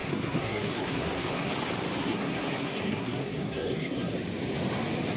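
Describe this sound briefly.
Sea surf breaking and washing in over rocks and sand: a loud, steady rush of waves.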